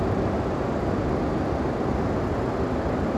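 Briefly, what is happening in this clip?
Subway train running along the track with a steady rumble.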